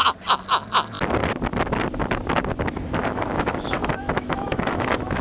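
A man laughs at the start. From about one and a half seconds in, heavy wind buffets the microphone over the outboard motor as the bass boat runs at speed across the water.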